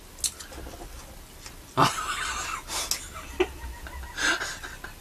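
Crisp fried churros crunching as they are bitten and chewed, a handful of sharp crunches, mixed with breathy, stifled laughter.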